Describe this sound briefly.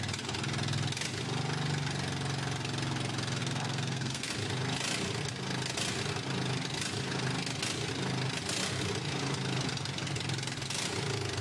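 Briggs & Stratton engine of a home-built racing mower running on its first start, at a loud, steady speed.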